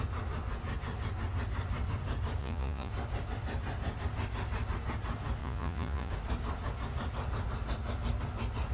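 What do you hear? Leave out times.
Exhaust blast of Brienz Rothorn Bahn steam rack locomotive No. 2, beating rapidly and steadily as it works up the rack grade.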